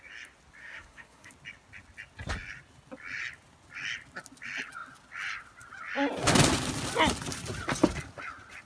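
A run of short, repeated bird calls, about two or three a second, from a free-ranging backyard flock and a crow. About six seconds in comes a louder, rustling burst of noise with a few squawks that lasts about two seconds, then fainter calls again.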